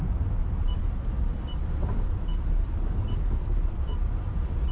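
Thaco coach bus driving on a wet road, heard from the driver's cab: a steady low engine and road rumble with tyre hiss. A short high beep repeats about every 0.8 seconds.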